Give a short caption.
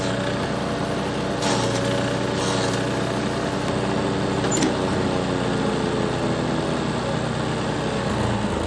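A Troy-Bilt chipper's 10 HP Tecumseh engine running steadily.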